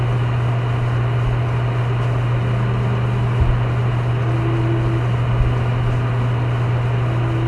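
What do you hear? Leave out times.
A steady low hum and hiss, with a few soft thumps of feet stepping on a carpeted floor during a karate kata.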